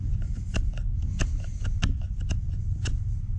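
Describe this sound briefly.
A steady low rumble.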